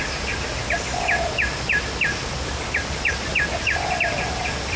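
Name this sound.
bird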